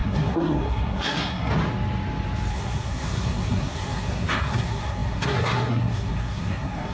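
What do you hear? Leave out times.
Steady low machinery hum with a faint constant whine over it, broken by a few short knocks and rustles: about five.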